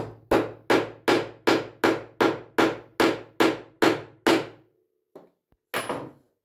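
Hammer striking a pine panel, about a dozen evenly paced blows at two to three a second, then one last blow after a short pause, pressing glued nuts into their holes in the wood.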